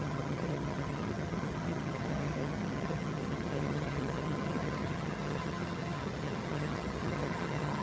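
Running noise of a Kintetsu 5800 series electric train heard from inside the passenger car: a steady rumble of wheels on rail. A faint high whine sits over it and grows a little louder near the end.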